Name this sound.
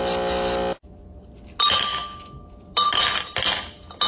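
espresso machine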